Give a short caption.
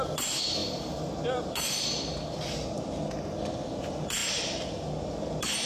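A blacksmith's set hammer being struck as it is held on red-hot steel on an anvil, smoothing out fuller marks on a Dane axe blank.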